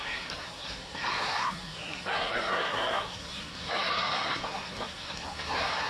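Domestic fowl calling loudly: four drawn-out, pitched calls about a second and a half apart, with short chirps between them.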